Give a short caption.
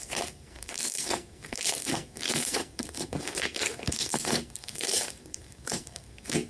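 Thick pink slime being pressed, folded and stretched by hand, giving off irregular sharp pops and crackles in clusters.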